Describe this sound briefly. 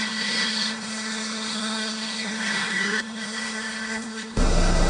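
A 10-inch Hi Tech Diamond lapidary saw with a thin sintered diamond blade is running steadily with a pitched hum while a septarian nodule is fed through it by hand.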